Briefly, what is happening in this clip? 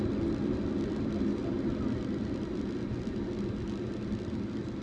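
Boeing 777-200 cabin noise during the landing roll on a wet runway.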